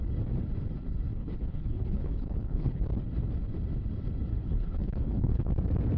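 Wind buffeting the microphone of a camera on a moving bike: a loud, steady, low rush with no breaks.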